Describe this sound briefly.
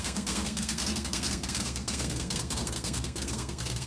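Car engine running loudly and steadily with a low rumble, without rising or falling in pitch.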